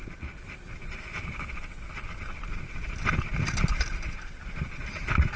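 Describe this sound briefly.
Mountain bike rattling and clattering as it rolls over a rough dirt trail.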